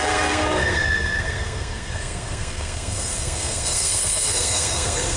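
A freight locomotive's horn chord cuts off about half a second in, leaving the steady rumble of a long intermodal freight train's cars rolling past. Around the middle, high-pitched steel wheel squeal rises over the rumble.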